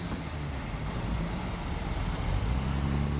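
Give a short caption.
A line of classic cars, among them a Trabant and a VW Karmann Ghia, driving slowly past at low revs. The engine notes rise and fall as they go by.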